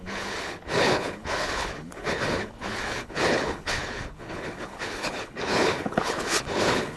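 A person breathing heavily and rhythmically, about one breath a second, close to the microphone: out of breath from hard exertion.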